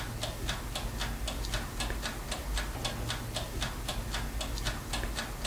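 Toaster oven's wind-up dial timer ticking steadily, several even ticks a second, while the oven heats.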